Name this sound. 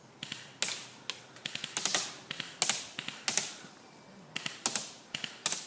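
clicks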